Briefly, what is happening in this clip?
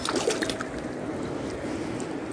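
Water sloshing and splashing around an inflatable boat, with scattered sharp clicks and knocks from handling a spinning rod and reel while a hooked bass is brought up to the surface.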